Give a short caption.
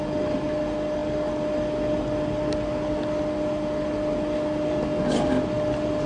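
A 4-CEP slam-door electric multiple unit running slowly along the track, heard from an open coach window: a steady droning hum over the rumble of the wheels.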